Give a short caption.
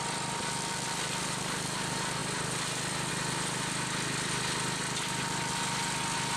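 Gravely Commercial 12 two-wheel walk-behind tractor running steadily under load, its 30-inch brush-hog mower cutting through brush and weeds.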